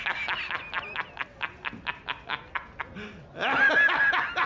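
A man laughing hysterically: quick wheezing pulses of laughter, about five a second, that break into a held high-pitched squeal at the start and again about three and a half seconds in.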